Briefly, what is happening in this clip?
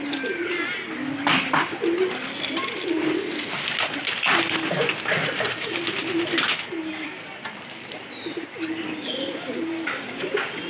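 Kamagar highflyer pigeons cooing, low coos repeating again and again.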